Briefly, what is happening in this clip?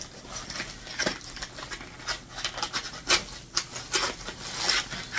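Soft rustling and crinkling of a clear plastic bag and pink packaging as a boxed lip gloss is unwrapped by hand, heard as scattered small crackles and clicks.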